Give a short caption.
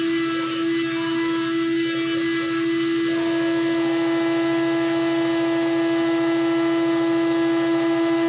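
Wood-Mizer WM4500 industrial band sawmill running and sawing through a log: a steady machine hum with a constant pitched whine that does not change.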